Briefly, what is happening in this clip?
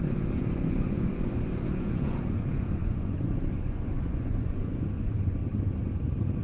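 Supermoto motorcycle running steadily while being ridden at a constant pace, its engine blended with steady road and wind noise.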